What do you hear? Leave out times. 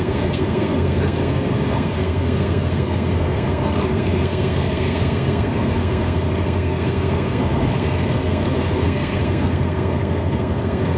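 Tugboat diesel engine running steadily: a loud, unbroken deep drone.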